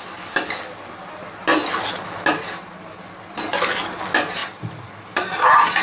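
Metal spatula scraping and stirring chopped snake gourd in a steel kadai, a scrape about once a second, with a faint sizzle of the frying vegetables underneath.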